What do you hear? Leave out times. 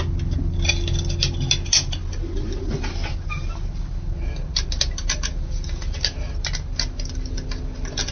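Small clicks and handling noise of electrical wires and hand tools, a screwdriver and pliers, being worked at a plastic switch back box, with a few sharper clicks.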